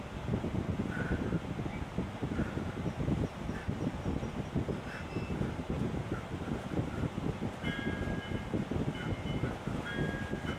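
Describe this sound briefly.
Steady low rumbling noise.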